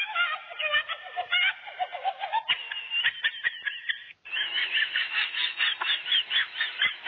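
Animal calls: a jumble of wavering, pitched cries, then after a brief drop-out about halfway through, a fast, even run of short, high calls at about four a second.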